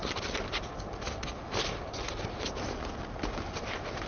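Scraps of paper and cardstock rustling and tapping as they are flipped through by hand in a crowded storage box: a string of faint, irregular clicks and soft shuffles.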